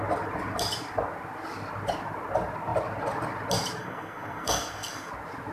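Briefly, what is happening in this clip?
Scissors snipping through blouse fabric along chalk-marked cutting lines: an irregular run of short, sharp snips.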